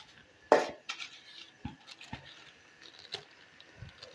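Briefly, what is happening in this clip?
Scattered light clicks, taps and rustles of kitchen handling: a steel spoon and a spice packet being worked over a simmering karahi.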